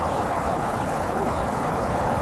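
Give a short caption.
Steady outdoor background noise, an even low hiss with no single sound standing out.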